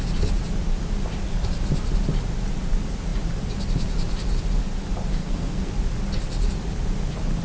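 Flat brush loaded with oil paint scrubbing and dabbing on a textured canvas panel: faint scratchy brushing in four short spells of about a second each, over a low steady hum.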